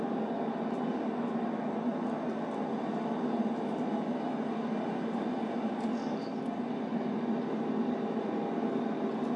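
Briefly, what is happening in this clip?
Steady traffic rumble with a constant low hum, from the soundtrack of a roadside crime-scene video played back in the courtroom.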